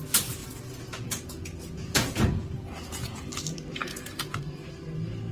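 A few light clicks and knocks of small items being handled on a workbench, the loudest about two seconds in, over a low steady hum.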